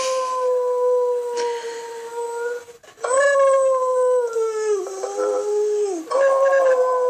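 Dog howling in long drawn-out notes, with short breaks about two and a half and five and a half seconds in. Each howl sinks slowly in pitch, the middle one furthest.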